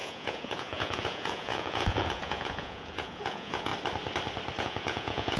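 Rapid, irregular small-arms gunfire, many shots overlapping in quick succession, with a louder, deeper bang near the end.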